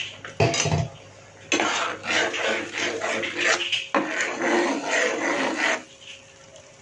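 Metal spatula stirring and scraping a blended spice paste around a nonstick frying pan as it sautés. There is a knock about half a second in, then a long stretch of scratchy scraping that stops near the end.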